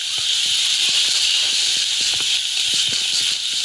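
Chopped onion sizzling in butter in a hot pan: a steady hiss with scattered small pops and crackles.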